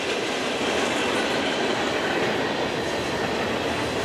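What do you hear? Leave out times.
Freight train of boxcars and tank cars rolling past close by: a dense, steady rumble of wheels on rail.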